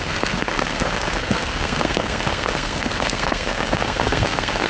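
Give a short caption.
Light rain falling on an umbrella and the surrounding pavement.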